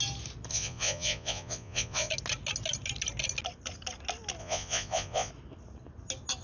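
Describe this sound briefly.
Sharp taps and clinks of hands at a stainless steel bowl as an egg is cracked into it.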